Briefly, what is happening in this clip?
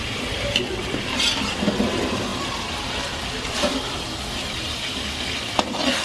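Diced pork frying in oil in a wok, sizzling steadily, while a spatula scrapes and knocks against the pan as the pieces are stirred and lifted out.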